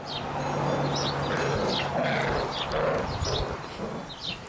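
Backyard ambience: faint small birds chirping now and then, over a low steady hum that stops a little under two seconds in, with scattered rustling.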